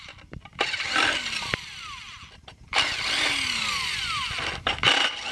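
A power screwdriver running in two bursts, about a second long and then about three seconds long, backing out the Phillips screws that hold the metal base of an electric hot plate together.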